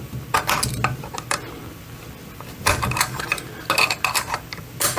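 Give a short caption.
Small metal chainsaw clutch parts and hand tools clicking and clattering on the clutch drum and workbench, in irregular bursts with quiet gaps between.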